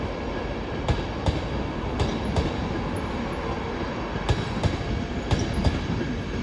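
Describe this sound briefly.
LNER Class 91 electric locomotive hauling an InterCity 225 rake of Mk4 coaches slowly past, its steady hum fading as the coaches follow.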